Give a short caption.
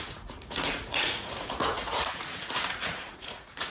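Paper bills and a clear plastic pouch being handled: faint rustling and crinkling, with a few light clicks.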